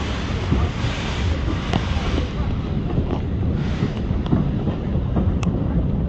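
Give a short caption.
A train running on the track at a heritage railway station.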